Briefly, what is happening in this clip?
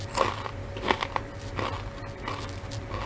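Close-up mouth sounds of a person eating: chewing with scattered crisp crunches and bites.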